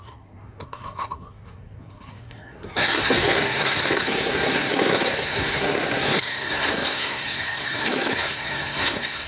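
Electric hand mixer running in a bowl, beating melted chocolate into whisked eggs and sugar. It starts about two and a half seconds in, runs steadily for about seven seconds and stops, followed by a single sharp click.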